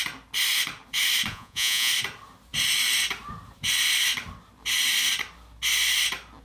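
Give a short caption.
A person blowing up a 24-inch latex balloon by mouth.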